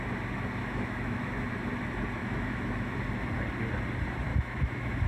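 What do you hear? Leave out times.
Sunnen MBB-1660-K honing machine running at about 800 RPM, a steady hum from its spindle motor and belt drive.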